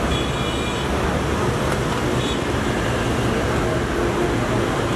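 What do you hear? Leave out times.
Road traffic noise running steadily, with short car horn toots a few times, and people's voices in the background.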